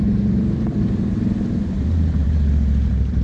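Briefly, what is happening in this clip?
ATV engine running under throttle while wading through shallow floodwater, with water splashing around the tyres. The engine note shifts in pitch a few times.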